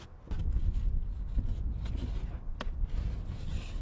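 Wind buffeting the microphone, with a few sharp knocks of wood on wood as the beehive's wooden outer cover is handled and set on.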